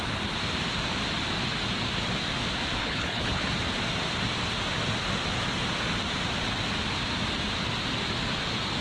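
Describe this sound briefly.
Waterfall rushing: a steady, even roar of falling water with no change in level.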